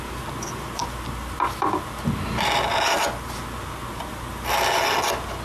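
Wood chisel paring the end of a thin kumiko strip held in a trimming jig. A few light clicks come first, then two slicing strokes of about half a second each, roughly two seconds apart.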